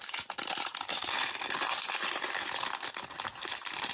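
Foil wrapper of a Panini Prizm football card pack crinkling in gloved hands as it is torn open, a dense run of fine rapid crackles.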